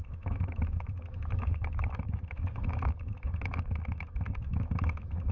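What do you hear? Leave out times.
Mountain bike rolling over a rocky dirt trail, heard through a handlebar-mounted camera.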